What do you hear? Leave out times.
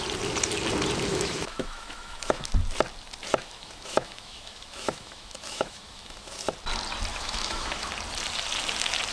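Chunks of lamb frying in a wide black pan, a steady sizzling hiss, with knife strokes on a wooden cutting board.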